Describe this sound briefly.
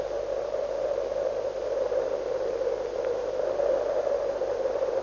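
Steady mid-pitched hiss, the background noise of an old soundtrack, with no sound from the scene itself.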